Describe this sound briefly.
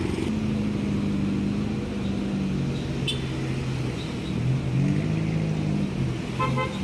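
Street traffic.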